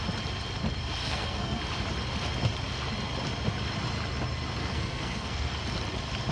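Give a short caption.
Small outboard motor of a dinghy running steadily, a constant low hum, with water washing along the hull and wind on the microphone.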